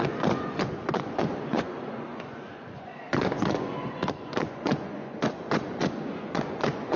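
Drill team clapping and slapping in unison: a rapid, irregular run of sharp, echoing cracks, with a pause of about a second and a half a little before the middle.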